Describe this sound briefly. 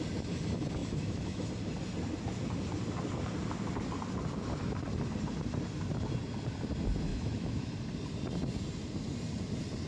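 Double-stack intermodal container train rolling steadily on its well cars, a continuous noise of steel wheels on rail heard from a car driving alongside it.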